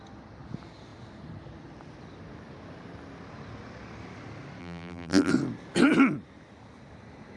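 A person close to the microphone coughs twice, two short loud coughs less than a second apart a little past halfway through, over a steady outdoor background hiss.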